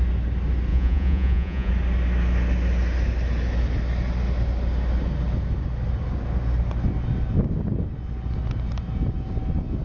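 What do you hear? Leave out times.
Steady low wind rumble on the microphone of a moving bicycle.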